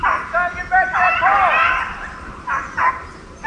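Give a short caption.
Rabbit hounds baying on a rabbit's trail in the brush: runs of drawn-out, pitched bays, several close together and sometimes overlapping, with short gaps between runs.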